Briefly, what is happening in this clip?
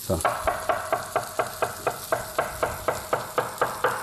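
Large kitchen knife chopping soft, ripe papaya on a wooden cutting board.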